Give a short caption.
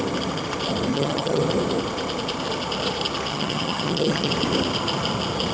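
Accucraft Edrig live-steam garden locomotive chuffing with a fast, even beat and clattering along the track, getting louder as it approaches.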